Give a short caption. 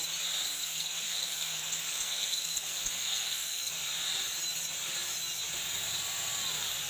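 Angle grinder with an abrasive disc grinding the steel blade of a meat cleaver: a steady high whine over a grinding hiss.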